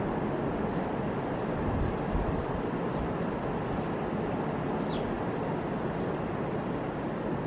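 Steady rushing of the Yellowstone River flowing past the rocky bank. About two and a half seconds in, a small bird gives a quick run of high chirps lasting about two seconds, ending in a falling note.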